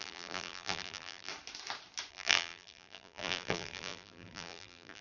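Clear plastic bag crinkling as it is handled, an irregular run of crackles with the loudest about halfway through.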